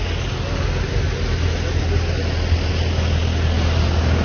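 Steady low engine rumble, like a vehicle idling, under a light hiss of outdoor background noise.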